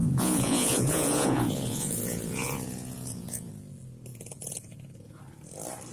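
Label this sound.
motorcycle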